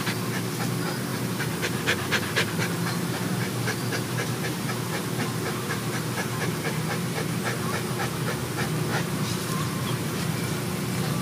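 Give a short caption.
Pit bull puppy panting quietly, with scattered light clicks and knocks.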